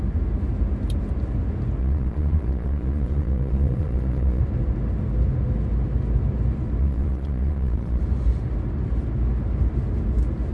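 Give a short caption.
Steady low rumble inside the cabin of an Infiniti Q50 Red Sport 400 cruising on a snow-covered highway: tyre and road noise with the engine running underneath.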